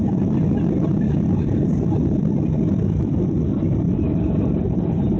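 Boeing 737's turbofan engines at takeoff power heard from inside the cabin over the wing, a loud, steady, deep rumble mixed with the rumble of the wheels rolling on the runway during the takeoff run.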